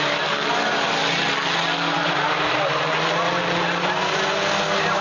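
Several race cars running laps on a dirt oval, their engines revving and easing off as they go through the turns, with a few engine pitches overlapping and gliding up and down.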